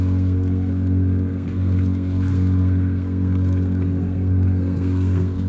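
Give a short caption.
Inboard engines of a 1982 Bertram running at idle.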